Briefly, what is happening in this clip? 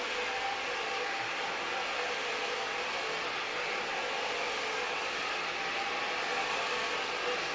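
Walk-behind brush scrubbing machine running steadily as it is pushed over a wet, shampooed rug: an even motor hum with a couple of held tones over a steady hiss.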